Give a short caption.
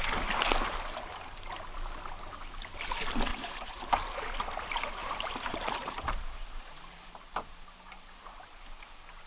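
Kayak paddling.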